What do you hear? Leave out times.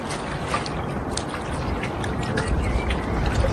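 Outdoor ambience of lapping water, with a low rumble of wind on the microphone that swells in gusts.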